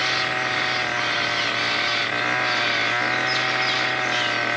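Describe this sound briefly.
Two-stroke chainsaw running at full revs, cutting into the trunk of a large rainforest tree.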